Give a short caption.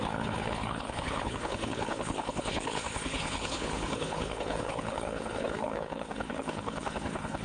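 Two-bladed Huey-type helicopter running loud, with a fast rotor beat and a high steady turbine whine as it hovers low.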